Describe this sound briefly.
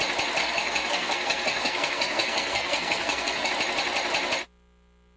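Electric inertial propulsion drive, a modified Dean drive, running in neutral with its shifters off: a steady, rapid rhythmic mechanical clatter.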